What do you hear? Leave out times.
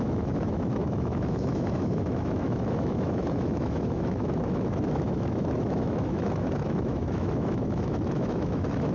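Steady wind buffeting the microphone, a constant low rumble.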